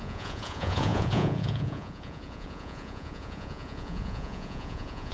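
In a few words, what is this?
power tiller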